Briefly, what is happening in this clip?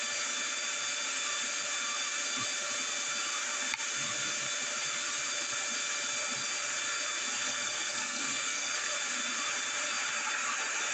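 Steady mechanical whirring with several high, fixed whining tones, unchanging throughout.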